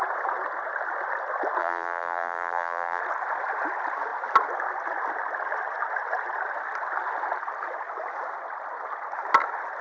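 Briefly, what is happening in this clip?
Shallow river water running fast over and around a concrete ledge, a steady rush, with a few sharp clicks scattered through it.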